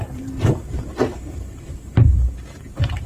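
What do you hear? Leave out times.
Scattered light knocks and clatter.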